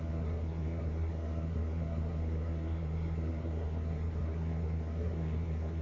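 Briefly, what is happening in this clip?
JCB TM320S loader's diesel engine running steadily at a constant speed, heard from the cab.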